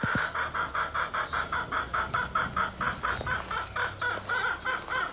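Chicken clucking in a quick, even series of short clucks, about four or five a second.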